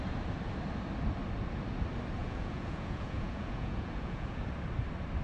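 Steady wind rushing and buffeting the microphone, with ocean surf behind it.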